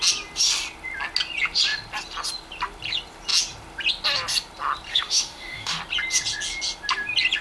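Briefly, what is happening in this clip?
Budgerigar chattering.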